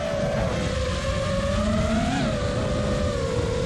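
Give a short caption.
A 5-inch FPV quadcopter's Hyperlite 2207.5 2550kv brushless motors and Gemfan props whining in flight, the pitch gliding up and down with throttle, over a steady rush of wind and prop wash.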